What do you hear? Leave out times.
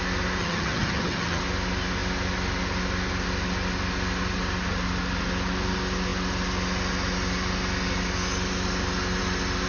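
Truck's diesel engine running at a steady, held speed: a constant drone with a fast low pulse, unchanging in pitch.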